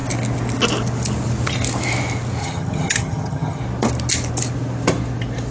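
Irregular small, sharp clicks and taps, about a dozen, the loudest a pair near the middle, over a steady low hum.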